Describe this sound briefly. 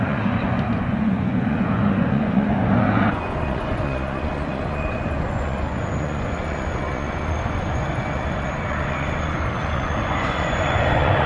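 Boeing 777 jet engines running steadily as the airliner rolls along the runway, with held tones in the engine noise.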